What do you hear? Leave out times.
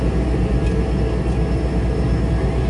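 Cessna 208 Caravan's PT6A turboprop engine idling steadily on the ground, heard from inside the cockpit: a loud, even deep drone with a constant thin turbine whine above it.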